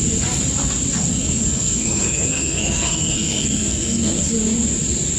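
Steady high-pitched insect trill from the vegetation, with a fainter rising whistle-like call repeating every couple of seconds, over a low background rumble.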